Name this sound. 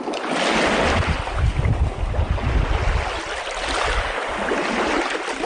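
waves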